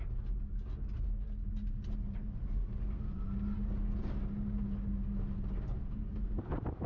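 Electric-converted 1995 Subaru Sambar kei truck driving, heard from inside the cab: low road rumble with a steady hum from the brushed DC motor and manual gearbox, and no engine running. About six seconds in, wind buffeting on the microphone takes over.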